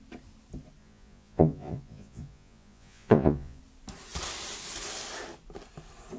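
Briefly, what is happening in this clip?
A metal-lined tankard and its cardboard box handled on a wooden table.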